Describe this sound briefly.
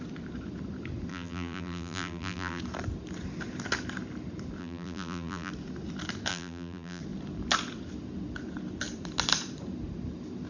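Plastic Mini Brands capsule ball and small toy packaging being handled and opened.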